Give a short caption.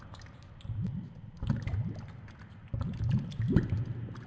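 Muffled underwater noise around a GoPro's housing on a fishing line.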